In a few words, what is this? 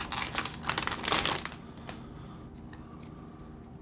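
booster pack wrapper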